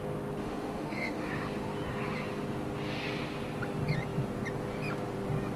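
A few short, high bird chirps scattered through, with some soft hissy swells, over a steady low hum.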